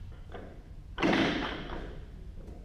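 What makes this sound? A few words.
barbell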